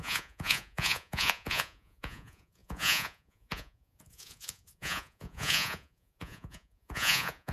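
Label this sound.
paint scraping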